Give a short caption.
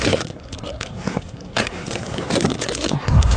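Crinkly packaging of pizza dough bases being handled and torn open, rustling and crackling in irregular bursts.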